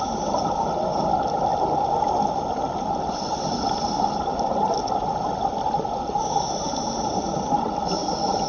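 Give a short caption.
Underwater: a steady rush of water in a strong current.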